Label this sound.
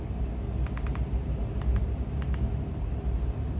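remote control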